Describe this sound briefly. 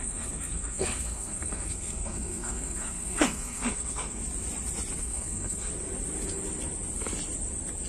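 Steady high-pitched drone of crickets, with a few brief sharp sounds over it.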